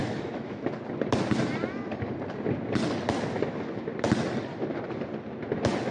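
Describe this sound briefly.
Aerial consumer fireworks bursting in quick succession.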